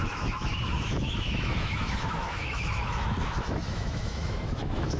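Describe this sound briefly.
Electric rental go-kart lapping an indoor track, its tyres squealing and skidding through the corners over a steady low rumble.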